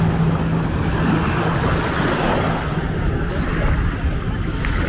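Surf washing on the shore with wind on the microphone, and a low steady hum that fades out about halfway through.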